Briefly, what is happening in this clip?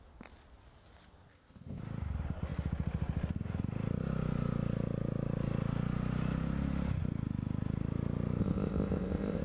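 A few faint clicks.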